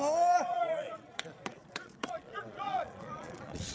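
A person's long shout for about the first second, its pitch rising and then falling, followed by four sharp clicks in quick succession and a couple of short calls.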